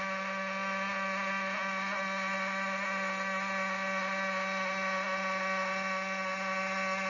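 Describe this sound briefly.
MIG welding arc of an OTC seven-axis welding robot, a steady pitched buzz with overtones.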